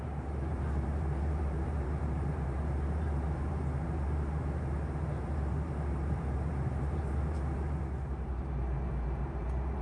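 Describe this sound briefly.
Steady cabin noise inside a Boeing 737-400, from its CFM56-3 jet engines and the airflow, a loud even rumble with a low hum.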